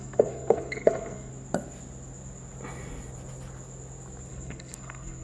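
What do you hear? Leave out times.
Felt-tip marker tapping and squeaking on a whiteboard as a line of writing is finished.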